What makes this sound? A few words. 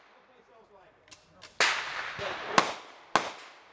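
pistol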